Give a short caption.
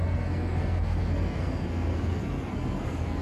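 City street traffic: a steady wash of road noise.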